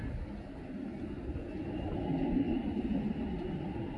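Boeing 747 freighter's four jet engines running as the aircraft rolls down the runway: a steady low rumble that swells a little midway, with a faint high whine above it.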